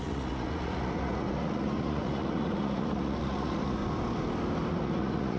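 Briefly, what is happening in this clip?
Rental racing kart's engine heard onboard, running hard at racing speed, its pitch rising and falling as the driver accelerates and lifts.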